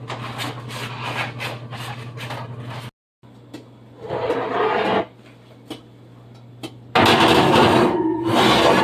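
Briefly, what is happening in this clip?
Kitchen handling sounds: a run of light taps and scrapes.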